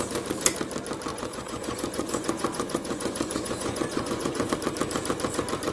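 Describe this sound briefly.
Janome Skyline S9 sewing machine running fast for free-motion thread painting: a rapid, even chatter of needle strokes through the quilt layers.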